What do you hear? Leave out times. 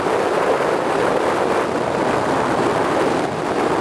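A steady outdoor rushing noise.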